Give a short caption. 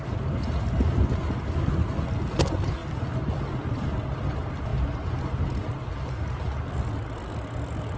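Wind buffeting the microphone of a moving bicycle, a steady low rumble.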